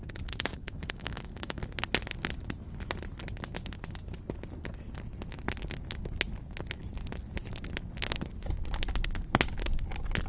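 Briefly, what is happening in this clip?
Crinkling and crumpling of a dehydrated-meal pouch being handled as it is filled with hot water, over irregular crackles and pops from a campfire.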